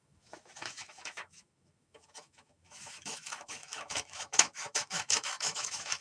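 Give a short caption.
Paper being handled.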